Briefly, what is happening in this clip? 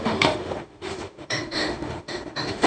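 Cutlery and dishes clinking during a meal: a metal fork tapping and scraping on a plate of rice and plastic bowls, in irregular small clicks.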